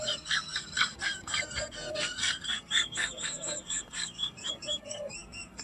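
Small birds chirping rapidly, several high chirps a second, joined from about halfway by a wavering whistled trill. Under them come soft, low coos in short groups, typical of a spotted dove.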